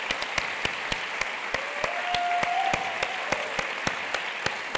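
Conference audience applauding: many hands clapping in a dense, irregular patter that keeps up steadily.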